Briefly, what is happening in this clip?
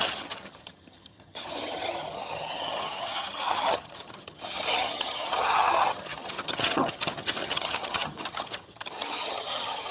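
A freshly sharpened knife blade slicing through a sheet of glossy advertising paper in a run of strokes, the paper crinkling and rustling with short breaks between cuts. It is a paper-cutting test of the new edge's sharpness.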